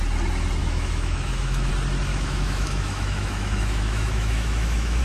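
Road and engine noise inside a moving car's cabin: a steady deep rumble, joined about one and a half seconds in by a steady engine hum.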